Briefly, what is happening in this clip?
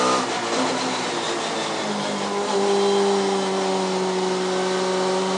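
A touring race car's engine revving hard through the gears.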